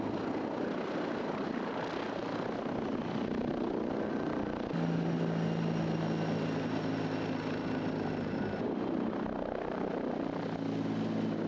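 TAI T129 ATAK attack helicopter in flight: its twin turboshaft engines and main rotor make a steady drone. The tone shifts abruptly about four and a half seconds in and again about eight and a half seconds in.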